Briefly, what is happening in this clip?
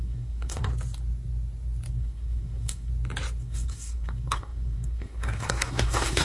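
Paper sticker strips being peeled from their backing sheet and pressed and smoothed onto a planner page: scattered short peeling and paper-rustling sounds.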